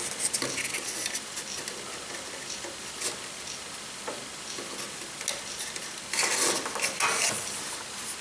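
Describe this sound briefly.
Small wire-mesh live-catch mouse trap being handled on a wooden table: scattered light metallic clicks, rattles and rubbing from the wire cage and its spring-loaded door.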